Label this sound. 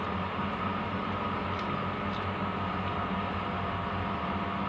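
machine hum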